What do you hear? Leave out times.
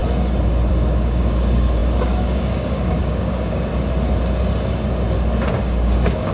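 JCB backhoe loader's diesel engine running steadily under load while the backhoe arm digs.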